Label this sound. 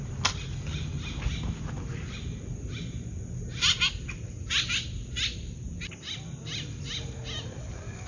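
bird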